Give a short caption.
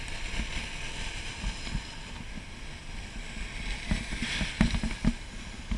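Bicycle rolling over cobblestone paving: an irregular low rattling and knocking from the bike and its camera mount, with a hiss of surrounding traffic behind.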